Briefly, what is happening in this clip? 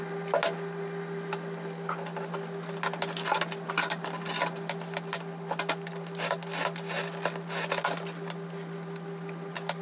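Scattered sharp clicks and taps of scissors snipping thin greyboard and of small card pieces and tools being picked up and set down on a cutting mat, over a faint steady hum.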